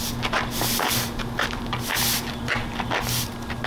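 Straw broom sweeping asphalt: short, brisk scratchy strokes, about two a second.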